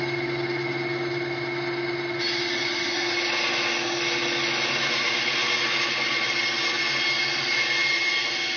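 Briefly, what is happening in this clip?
SKIL 3386-01 9-inch band saw running steadily.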